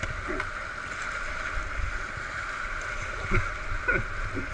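Rushing whitewater around a paddled raft, with paddle strokes and spray splashing close by in several louder surges.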